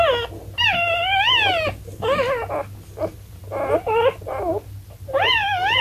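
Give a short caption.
Newborn wire-haired dachshund puppies squeaking and whining while nursing.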